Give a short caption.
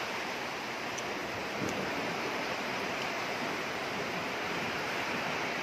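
Heavy thunderstorm rain pouring down as a steady, dense hiss that stays even throughout.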